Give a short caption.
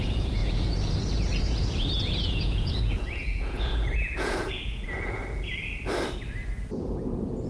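Dawn chorus of woodland songbirds, many short chirps and trills overlapping, over a low rumble.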